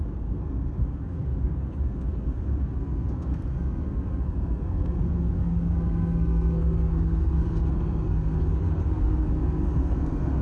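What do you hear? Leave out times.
Airbus A321 cabin noise on landing.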